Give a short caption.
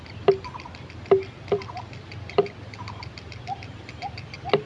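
Irregular sharp clicks and short low notes at a striated heron nest, with fainter high chirping and a steady low hum underneath.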